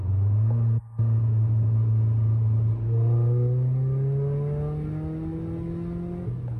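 Nissan D21 Hardbody pickup's engine, with a modified exhaust, heard from inside the cab accelerating hard under heavy throttle. The engine note climbs steadily in pitch for a few seconds, then cuts off suddenly near the end.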